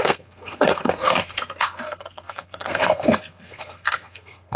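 A cardboard toy box being torn and pulled apart by hand: a string of short, irregular rips and crackles as the toy, still held fast inside, is worked loose.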